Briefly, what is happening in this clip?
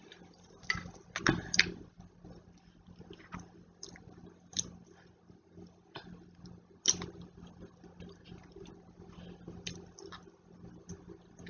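A person eating: a metal fork clicking and scraping against a plate, with chewing, heard as scattered sharp clicks over a steady low hum.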